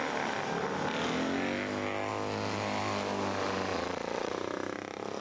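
Vintage racing sidecar motorcycles passing at speed: the engine note of one rises and then falls as it goes by. Near the end the sound cuts abruptly to a louder engine.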